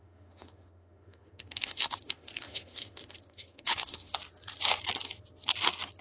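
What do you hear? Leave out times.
Foil wrapper of a basketball trading-card pack being torn open and crinkled by hand.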